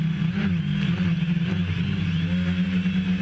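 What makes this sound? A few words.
drone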